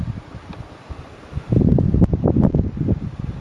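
Rustling and bumping of a handheld camera being moved, with wind buffeting the microphone. The noise is uneven and grows louder about halfway through, with a couple of sharp clicks near the end.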